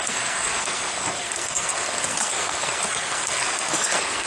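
Steady rushing hiss of a creek flowing over rocks, with a few sharp crackles from a small wood fire.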